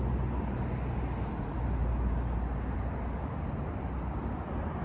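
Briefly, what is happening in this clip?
Steady traffic noise from cars driving along a busy multi-lane city avenue, with a continuous low rumble.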